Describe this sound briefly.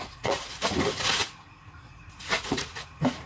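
Plastic wrapping crinkling and cardboard packaging rustling and knocking as it is handled.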